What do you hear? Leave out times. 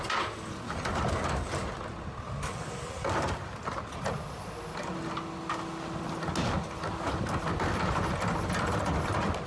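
Rear-loader garbage truck running at idle while wheeled plastic carts are tipped into its hopper, with several sharp bangs as the carts knock against the lifter and hopper.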